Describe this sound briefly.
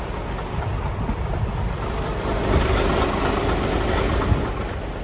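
Mercedes Actros 2445 tractor unit's 450 bhp Euro 6 diesel engine idling with a steady low rumble.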